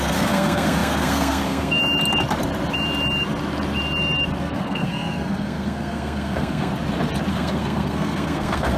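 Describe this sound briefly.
Kubota SVL75-2 compact track loader's turbocharged four-cylinder Kubota V3800 diesel running steadily as the machine drives around.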